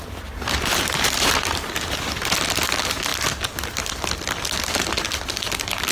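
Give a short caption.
Plastic packaging bag crinkling and crackling in irregular bursts as a folded fabric photography backdrop is handled and pushed into it.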